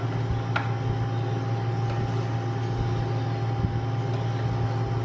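A steady low mechanical hum with a faint constant tone above it, from a motor or appliance running. About half a second in there is a single sharp clink.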